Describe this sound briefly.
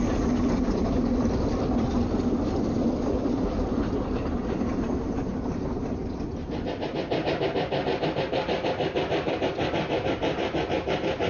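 Narrow-gauge Quarry Hunslet steam locomotives working a train, their steam hiss and running noise growing steadily louder as they approach and pass.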